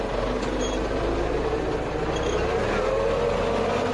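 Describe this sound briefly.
MTZ 820.2 tractor's four-cylinder diesel engine running under load while pulling a plough, heard from the cab.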